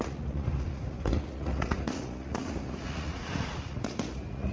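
Aerial fireworks bursting overhead: several sharp booms at irregular intervals over a continuous low rumble, with crackling from the shells between them.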